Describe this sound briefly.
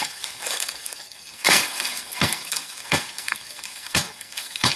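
Machete chopping through a bamboo stalk.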